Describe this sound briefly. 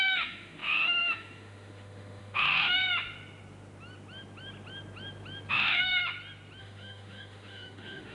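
A bird calling over and over.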